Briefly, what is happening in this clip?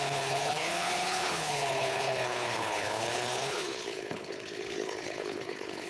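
Chainsaw cutting into a large tree trunk.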